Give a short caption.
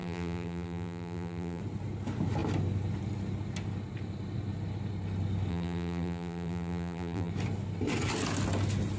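A cat leaping and scrambling on the snow-covered body of a car.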